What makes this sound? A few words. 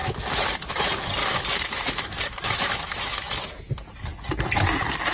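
paper packaging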